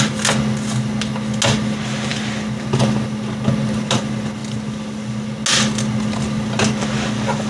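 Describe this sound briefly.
Side-cutting pliers snipping through the acrylic holding tabs of a CNC-milled Plexiglas part: scattered sharp snaps and clicks.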